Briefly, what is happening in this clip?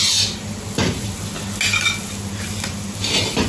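Metal spatula scraping and clicking against an iron wok as cornmeal pancakes are turned and lifted out, with a light sizzle of frying underneath. The scrapes and taps come irregularly, a few sharp clicks spread through.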